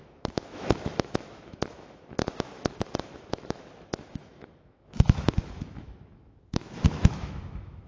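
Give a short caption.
Professional fireworks display: many sharp bangs of shells firing and bursting, one after another, over a steady hiss.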